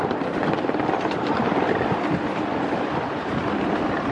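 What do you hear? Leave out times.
A 1/5-scale ride-on miniature train running along its track, heard from a car it is pulling: a steady, continuous rolling and rattling noise of the cars on the rails, with wind on the microphone.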